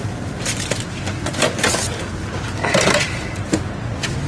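Removed steel Jeep TJ front fender being handled and lifted onto its edge: a few sharp knocks and clanks. The loudest come about three seconds in, with a brief metallic ring.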